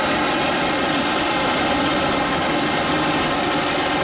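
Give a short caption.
Boeing 737-300's twin CFM56-3 turbofan engines running at taxi power: a steady jet whine of several high tones over a hiss.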